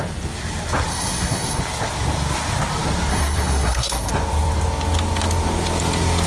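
A sharp click as the laser printer's cartridge drawer and levers are handled, about three and a half seconds in, over a low steady rumble.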